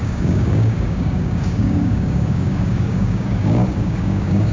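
Loud, steady rumble of street traffic, with vehicle engines running close by.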